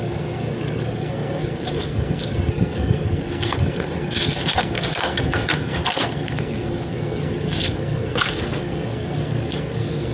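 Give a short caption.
A metal shovel digging into dry soil.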